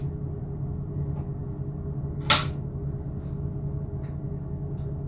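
Steady low hum of a BLS RBDe 566 railcar heard in its driver's cab. A sharp click comes about halfway through, with a few fainter ticks scattered around it.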